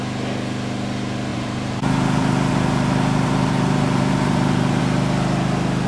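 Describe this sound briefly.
Heavy diesel engines idling steadily, with a hiss over the top.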